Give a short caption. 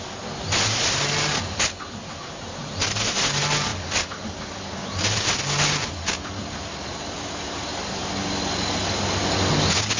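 Vertical form-fill-seal packaging machine running.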